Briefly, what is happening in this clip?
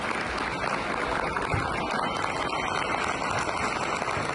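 Audience applauding steadily, with one pair of hands clapping close by.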